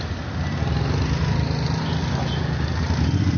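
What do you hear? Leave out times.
Small motorbike engine running close by.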